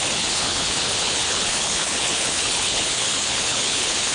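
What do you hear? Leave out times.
Homemade air-breathing jet engine with a de Laval nozzle firing: a loud, steady rushing noise of its exhaust.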